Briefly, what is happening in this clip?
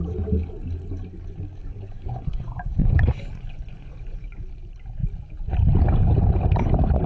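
Scuba diver's exhaled bubbles rushing out of the regulator underwater, in surges with quieter gaps between breaths.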